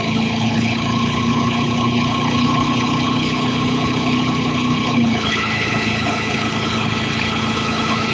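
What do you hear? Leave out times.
9500-watt inverter generator's engine running on wood gas, its note shifting as the electric log splitter it powers draws and drops load.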